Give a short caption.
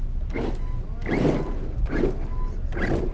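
Redcat Landslide 4S electric RC monster truck driving, its motor whining on and off, with several short loud bursts of clatter and scrabbling as it throttles and bumps over the dirt.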